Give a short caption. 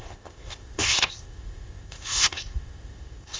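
Paper label stickers being handled with metal tweezers: soft rustling of the sticker sheets, a few light ticks, and three short, crisp paper sounds.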